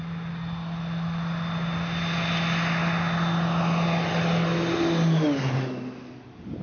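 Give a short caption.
A Beech C90B King Air's twin Pratt & Whitney PT6A turboprops at takeoff power: a propeller drone with a high turbine whine, growing louder as the plane rolls and lifts off.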